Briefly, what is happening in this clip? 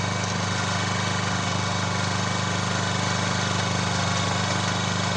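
Kubota B1-10 compact tractor engine running steadily under load as it drives its rear rotary tiller through the soil, growing slowly louder as the tractor comes nearer.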